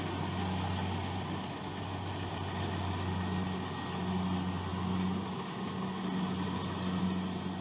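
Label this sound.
combine harvester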